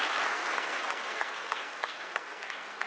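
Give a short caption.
Audience applauding.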